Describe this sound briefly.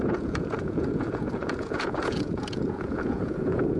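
Enduro mountain bike descending a rough, stony dirt trail at speed: a steady rumble of tyres over dirt and rock, with constant rattling and sharp knocks from the bike over the bumps.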